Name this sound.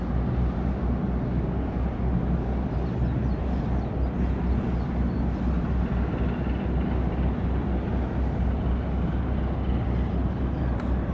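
engine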